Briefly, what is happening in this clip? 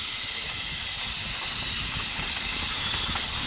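Mountain bike riding fast down a dirt singletrack: tyre and trail rumble with wind on the microphone, and a steady high whir running through most of the ride.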